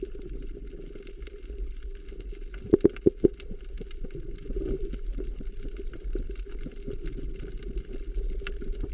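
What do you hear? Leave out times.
Muffled underwater sound picked up through a camera housing: water sloshing and gurgling as a steady low rumble.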